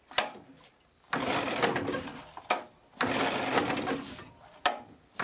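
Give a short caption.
Evinrude 35 hp two-stroke outboard being pull-started by hand.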